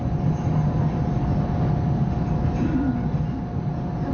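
Hong Kong Light Rail Phase I train running along street track, heard from inside the car: a steady rumble of wheels and running gear with a thin, steady whine over it.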